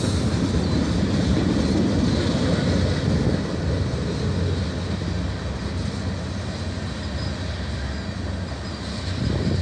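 Loaded freight cars of a long mixed freight train rolling past on steel wheels: a steady rumble of wheels on rail.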